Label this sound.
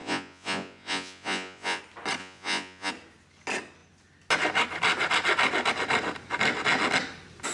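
hand file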